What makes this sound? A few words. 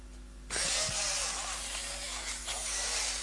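robot dog servos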